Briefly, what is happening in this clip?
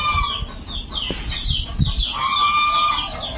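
Farm poultry calling.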